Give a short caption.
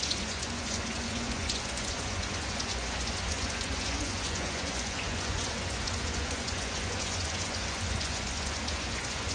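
Steady heavy rain falling on a wet concrete path and grass, an even hiss of many drops with a low steady rumble underneath.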